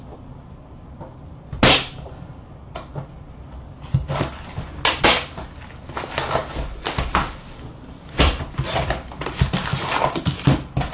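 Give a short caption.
Hands opening a hockey card hobby box and pulling out its foil card packs.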